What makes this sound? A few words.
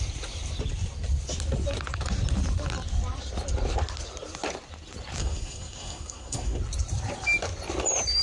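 children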